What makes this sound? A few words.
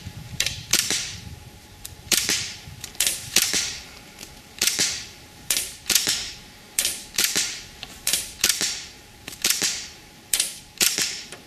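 airsoft pistol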